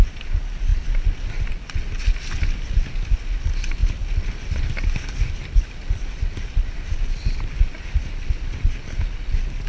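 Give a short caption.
Mountain bike riding down a dirt forest trail: a steady, uneven low rumble of tyres on the ground and wind buffeting the microphone, with scattered sharp clicks and knocks from the bike rattling over the rough track.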